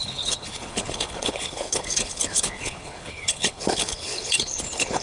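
Hand trowel working garden soil: a quick irregular run of short scrapes and clicks as the ground is loosened and plants set in.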